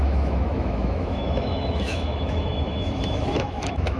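Steady low vehicle-like rumble with a few light clicks near the end.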